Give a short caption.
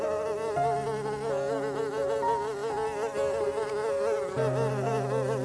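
A honeybee buzzing steadily.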